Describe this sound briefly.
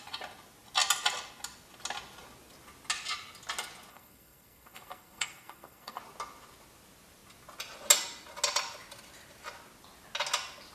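Metal clinking and rattling as a chrome motorcycle front fender is handled and fitted between the fork legs.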